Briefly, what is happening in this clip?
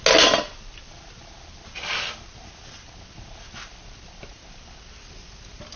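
Flames from an old Vulcan Safety Chef fuel canister burning out of control with a faint steady rushing.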